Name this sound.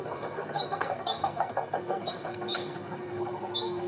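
bird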